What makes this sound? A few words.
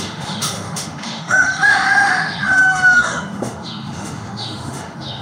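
rooster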